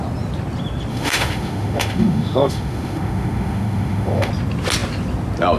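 Golf iron striking a ball on a grass range: two sharp club-on-ball strikes, about a second in and again about three and a half seconds later.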